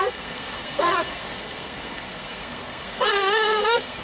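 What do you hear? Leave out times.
Five-month-old female kitten in heat calling.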